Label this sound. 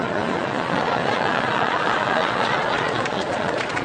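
studio audience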